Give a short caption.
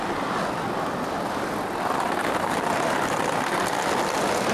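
Outdoor street noise.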